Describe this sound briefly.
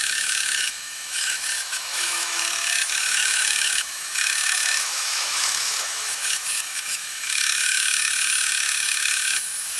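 Bench-top belt and disc sander running, its belt sanding the face of a pallet board: a steady high whine over a rasping hiss that dips briefly many times as the board shifts on the belt.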